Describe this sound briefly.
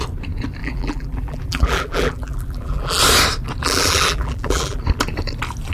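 Close-miked eating sounds: a person chewing spicy green onion kimchi and rice, with a steady run of wet mouth clicks and crackles.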